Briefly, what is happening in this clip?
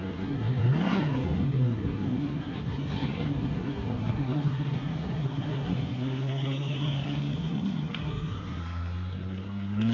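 Sports car engines accelerating one after another, with cuts between them.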